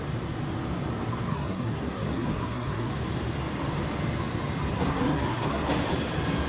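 Taipei Metro C301 electric multiple-unit train approaching the station along the track: a low rumble that grows louder about four and a half seconds in.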